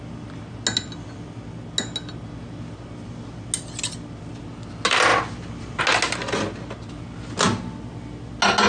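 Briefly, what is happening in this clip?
A glass measuring cup and metal tools clinking and knocking on a wooden tabletop, about ten separate knocks with two louder ones.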